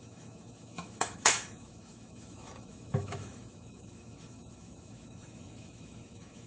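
Three quick, sharp clicks about a second in and a duller knock a couple of seconds later, from the plastic cooking-oil bottle and the cookware being handled on the stovetop. A faint steady hiss comes in near the end.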